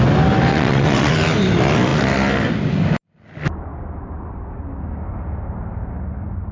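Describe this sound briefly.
Several pit bike engines racing in an indoor arena: small single-cylinder engines running and revving together.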